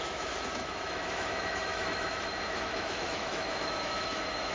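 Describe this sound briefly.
DB Cargo Class 66 diesel locomotive, its EMD two-stroke V12 engine running steadily as it rolls slowly past close by, with a low throb under steady high whining tones.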